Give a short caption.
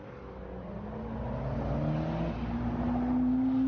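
Performance cars accelerating hard as they pull away.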